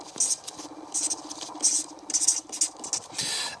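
Felt-tip marker squeaking and scratching on paper while writing, in a series of short separate strokes with one longer stroke near the end.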